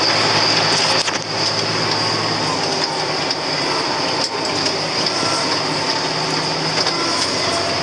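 John Deere tractor running steadily, heard from inside the cab: a constant engine hum with a steady high whine over it and some rattling. The engine note shifts slightly near the end.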